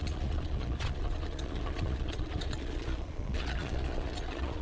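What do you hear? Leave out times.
Mountain bike riding down a dirt downhill trail: tyres rolling over dirt and leaf litter, with many small clicks and knocks from the bike rattling over the bumps, under a steady low rumble of wind on the microphone.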